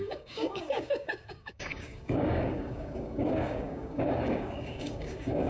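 A woman laughing, then a cat giving four short meows about a second apart.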